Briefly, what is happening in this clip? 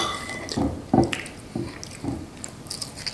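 Metal knife and fork clinking and scraping on a ceramic plate as a steak is cut, in irregular sharp clicks, a few of them ringing briefly, with chewing between the cuts.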